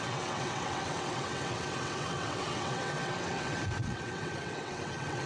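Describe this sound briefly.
Handheld hair dryer running steadily: a rush of air with a steady high whine.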